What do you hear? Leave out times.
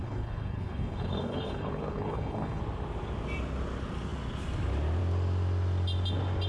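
Motor scooter riding through street traffic, its engine running with rising and falling pitch as it speeds up and slows.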